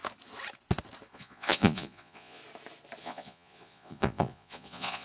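Camera handling noise: a few knocks and thumps as the camera is set down on a pool table, the loudest about one and a half seconds in, followed by scattered bumps and rustling.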